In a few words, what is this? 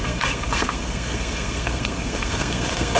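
slurping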